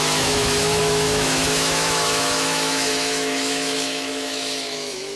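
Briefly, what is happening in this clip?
Gas-engine pulling truck at full throttle, hauling the weight sled down the track.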